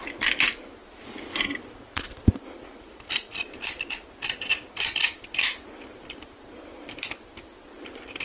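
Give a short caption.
Plastic Lego parts of a model belt-fed machine gun's mechanism clicking and clacking as it is worked by hand.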